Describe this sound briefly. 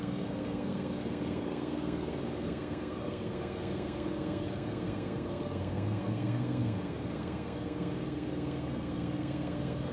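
A workshop machine running steadily with an even, pitched hum.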